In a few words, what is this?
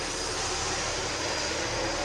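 helicopter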